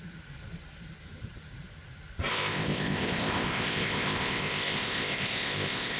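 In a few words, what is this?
steam locomotive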